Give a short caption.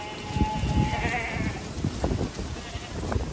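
Zwartbles sheep bleating as the flock runs out.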